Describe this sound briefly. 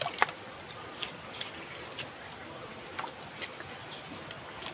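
Brush scrubbing a car cylinder head in a bucket of soapy water: wet swishing and splashing with irregular sharp clicks and knocks as the brush hits the metal.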